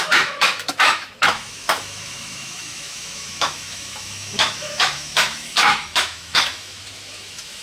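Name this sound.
wood chisel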